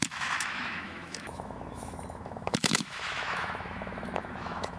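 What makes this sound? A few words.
machine gun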